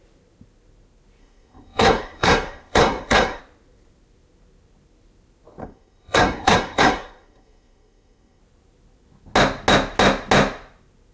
180604 Door knocks, brass knocker, foley
Various knocks with brass knocker on wooden front door of house.
door, foley, brass, knocker